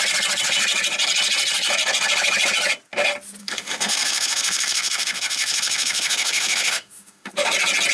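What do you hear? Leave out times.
Hand file rasping back and forth over the edges of a milled metal vise part, smoothing rough edges and corners.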